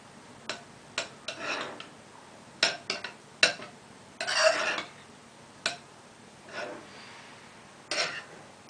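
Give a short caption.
Metal spoon stirring yogurt in a china bowl: irregular clinks of the spoon against the bowl, mixed with short scraping strokes.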